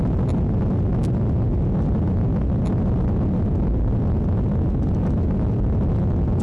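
Steady in-flight cabin noise of a Boeing 737-800: the deep, even rush of its CFM56 jet engines and airflow heard through the fuselage, with a few faint light ticks scattered through it.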